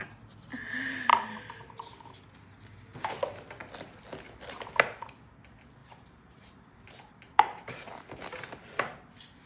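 Light handling noises at a table: a few sharp taps and knocks, about four in all, with soft rustling between them, as a paper cup and paper banknotes are handled and set down.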